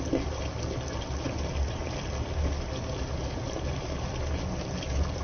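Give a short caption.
Chicken wing tips simmering in a thick sauce: steady quiet bubbling with small scattered pops over a low hum.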